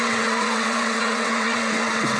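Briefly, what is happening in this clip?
Hot-air popcorn popper running as a coffee roaster, its fan motor giving a steady hum as it blows the beans around the chamber.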